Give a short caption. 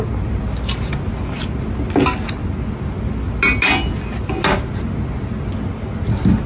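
Painted sheet-metal mounting plates and brackets being handled and set down on a table: irregular clinks and clatters.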